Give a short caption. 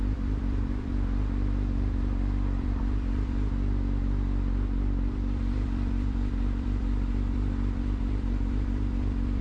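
Sportbike engine idling steadily while the bike stands still, an even low hum with no revving.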